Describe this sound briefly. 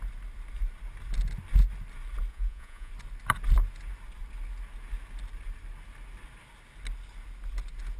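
Mountain bike descending a dirt forest trail: tyres rolling over the dirt and the bike rattling, under gusty wind rumble on the microphone, with a few sharp knocks from bumps.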